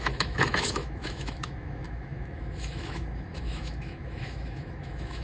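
Paper banknotes rustling and flicking in the hands as a stack of bills is pulled out of a clear plastic binder pocket and counted, with a cluster of crisp rustles in the first second, then softer handling.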